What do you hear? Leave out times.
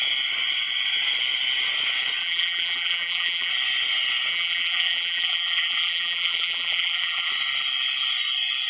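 Electric angle grinder with a cutting disc grinding along the grout joints between ceramic floor tiles: a loud, steady, high-pitched whine mixed with grinding noise.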